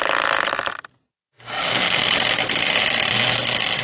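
Foliage rustling and crackling as leaves and twigs are moved, in dense clicks over a hiss. One burst stops about a second in, and another starts about half a second later.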